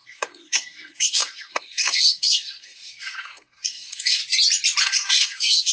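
Sun conures calling: rapid runs of short, high-pitched chirps and squawks, in two dense bouts, one about a second in and a longer one from about four seconds in.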